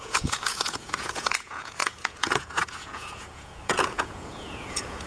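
Clear plastic blister packaging of a Hot Wheels diecast car crinkling and crackling as it is pried open and the car pulled free: a quick run of sharp plastic clicks and snaps, then a couple more about three and a half seconds in.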